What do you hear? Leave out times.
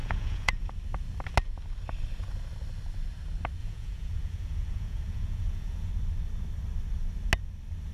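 Bass boat under way: a steady low rumble of its outboard motor and the wind on the microphone, with a few sharp clicks and knocks.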